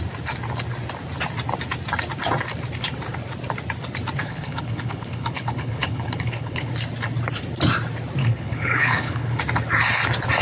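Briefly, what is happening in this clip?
Close-up eating sounds: chewing and slurping cream pasta noodles, with many small clicks of wooden chopsticks and a spoon against a ceramic bowl.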